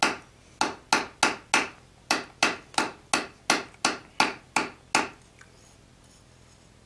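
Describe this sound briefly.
Hand hammer striking a small bar of hot wrought iron on the anvil, drawing it down to about quarter-inch stock for a rivet.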